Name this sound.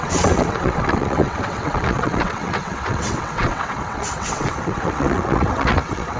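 truck engine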